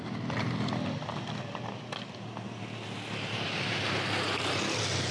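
Electric inline skates with hub-motor wheels rolling over asphalt, with a low steady motor hum under the rolling noise. A sharp click about one and a half seconds in, and a rushing noise that swells and fades around three and a half to four and a half seconds in.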